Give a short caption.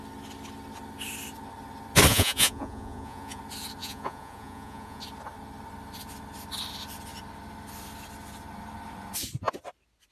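Fast-forwarded carburettor cleaning.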